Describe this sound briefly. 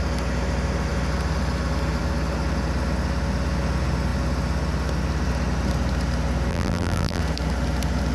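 Hydraulic excavator's diesel engine running steadily close by while it holds a precast concrete drainage segment on slings.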